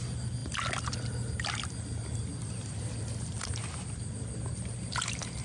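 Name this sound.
hands in water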